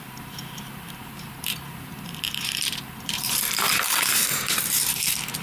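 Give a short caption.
Hard plastic fishing lures (wobblers) with metal treble hooks and split rings being handled.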